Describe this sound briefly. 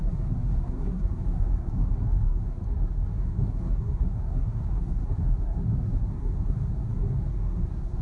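Inside the cabin of a 2019 BMW X1 cruising at highway speed on a wet road: a steady low rumble of tyres, wind and engine.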